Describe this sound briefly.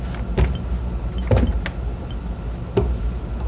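A steady low electrical hum, with a handful of light clicks and taps scattered through it as metal soldering tongs and a hand instrument pick softened Duralay resin off a soldering investment.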